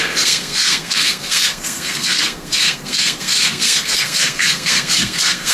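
A damp, soapy wash rag rubbed and twisted around a fishing rod's Winn grip, faint repeated scrubbing strokes about three a second, lathering dish soap into the grip to lift out the dark grime.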